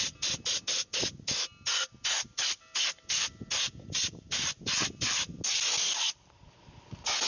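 Handheld compressed-air siphon blast gun bead-blasting an old Clinton small engine, fired in short bursts about three or four a second. Near the end it runs as one longer blast, stops for about a second, then resumes as a steady hiss.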